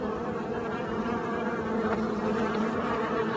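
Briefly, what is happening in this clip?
Steady, dense buzzing of many honeybees from a newly settled swarm colony at a hive.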